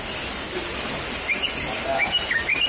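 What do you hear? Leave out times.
Yellow-vented bulbul singing in short bursts of rapid, tumbling chirps, the quick run that bird keepers call ropel.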